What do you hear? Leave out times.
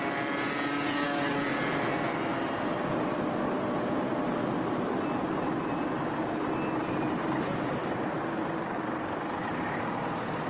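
City bus pulling away from the stop over steady street traffic noise.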